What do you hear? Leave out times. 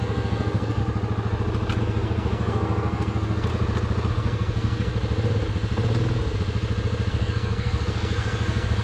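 Yamaha Grizzly 700 ATV's single-cylinder engine running steadily while the quad sits bogged in mud.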